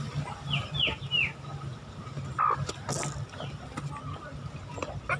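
Domestic ducks giving a few short, scattered calls: three quick high falling peeps about a second in, a louder single call near the middle, and a quick run of short calls near the end.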